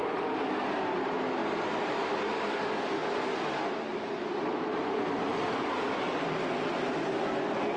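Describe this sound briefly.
A field of dirt-track race trucks running at racing speed: several engines overlap into one loud, continuous sound whose pitch keeps rising and falling.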